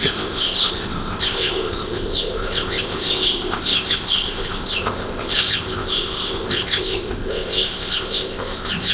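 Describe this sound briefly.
A cage of budgerigars chattering: continuous quick chirps and warbles.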